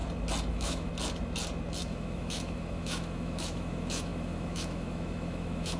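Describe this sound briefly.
Heat pump outdoor unit running steadily, its compressor and condenser fan humming, working again on new start and run capacitors.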